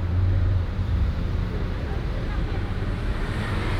頭重里, Zhudong Township - In the square
In the square of the station, Construction sound, Traffic sound